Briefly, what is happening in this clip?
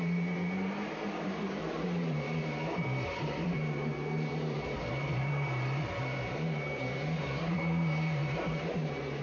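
Kirby G10 Sentria upright vacuum running on carpet.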